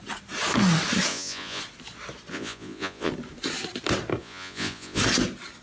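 A cardboard gift box being handled and its lid lifted open: scattered scrapes, rustles and a few sharp knocks of cardboard, the loudest about three and a half and five seconds in.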